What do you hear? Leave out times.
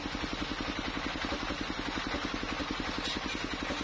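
Portable circular sawmill running: its engine pulses fast and steady while the large circular saw blade spins, with a higher hiss coming and going as boards are pushed through the blade.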